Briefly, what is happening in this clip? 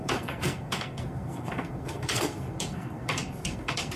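Cats batting at a toy hanging on a string from a carpeted cat tree.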